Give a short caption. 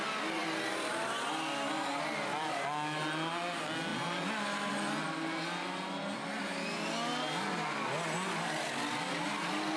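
Several radio-controlled model racing cars lapping a track, a mix of high motor notes rising and falling in pitch over one another as the cars speed up and slow down.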